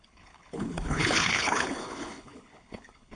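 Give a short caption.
Scuba diver's regulator exhaling, heard from a head-mounted camera.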